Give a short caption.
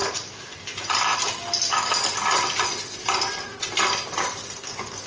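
Kittens batting at a box toy with holes on a tile floor: rattling and clattering as the toy is knocked and shoved about, coming in bursts with short lulls between.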